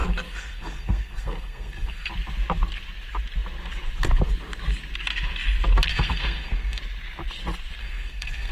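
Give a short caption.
Ice hockey goalie's skates scraping on rink ice and goalie gear shuffling, with several sharp knocks of stick and pads on the ice.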